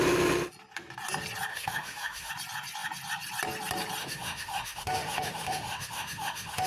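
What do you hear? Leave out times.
A spoon scraping and stirring sugar around a pan as it is browned to caramel, in quick rhythmic gritty strokes.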